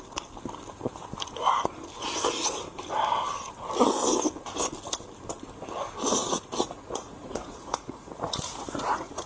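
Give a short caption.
A person eating noisily: wet chewing and smacking on braised pork knuckle, with crunchy bites into a raw red onion, as a run of irregular bites and clicks.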